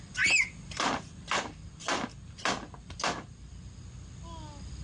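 A series of about seven sharp knocks or strikes, roughly two a second, stopping after about three seconds.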